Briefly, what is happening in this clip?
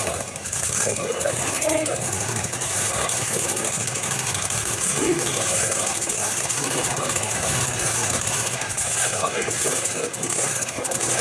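A large engine idling with a steady low rumble, with voices talking over it.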